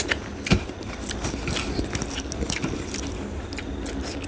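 A person chewing a mouthful of rice and fried egg, close to the microphone: irregular wet mouth clicks and smacks, a few of them louder near the start.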